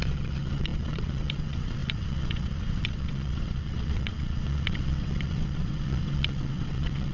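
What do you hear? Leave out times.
A 2013 Harley-Davidson V-Rod Muscle's liquid-cooled Revolution V-twin engine running steadily at cruising speed, heard from the rider's seat.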